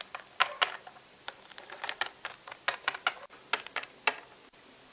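Irregular clicks and taps of small plastic toy figures and props being handled and set down on a tabletop, a few per second.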